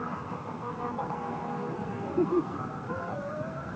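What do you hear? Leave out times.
Fire engine sirens wailing, their pitch slowly rising and falling.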